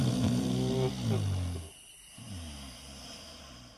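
A man's wordless vocal groans, loud and drawn out, the later one sliding down in pitch; the sound fades out at the end.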